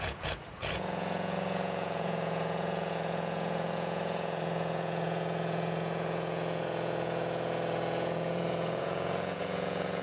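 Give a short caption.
Diesel pulling-tractor engines running hard under load while dragging a pull sled.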